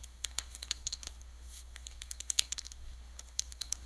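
Computer keyboard typing: a quick, faint run of key clicks as a short phrase is typed, over a low steady hum.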